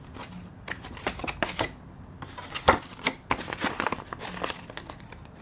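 Paper banknotes rustling and crinkling in short flurries as $20 bills are handled and slid into a laminated cash envelope, with quiet gaps between and one sharp snap about two and a half seconds in.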